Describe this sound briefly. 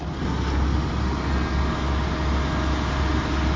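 Heavy diesel machinery running steadily with a deep, constant rumble: a concrete mixer truck and a concrete pump working together.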